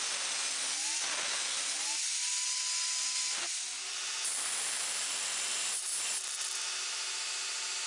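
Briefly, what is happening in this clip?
A drill bit fitted into a drill chuck with small clicks and rattles.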